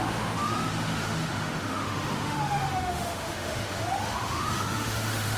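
Emergency vehicle siren in a slow wail, rising and falling twice, over a steady low rumble.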